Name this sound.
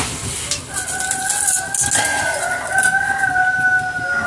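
rooster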